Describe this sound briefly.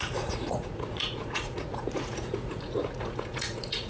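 Close-up eating sounds of a person chewing and sucking in whole octopus tentacles: many short wet clicks and smacks.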